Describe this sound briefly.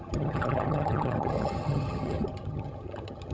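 Scuba regulator exhalations heard underwater.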